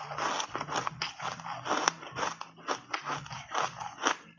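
Crunchy foam block ice coated in matcha powder being chewed: a rapid, irregular run of crunches, several a second.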